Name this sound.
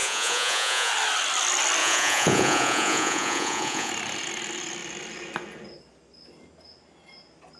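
angle grinder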